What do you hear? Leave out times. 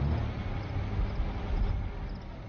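A motor vehicle driving past.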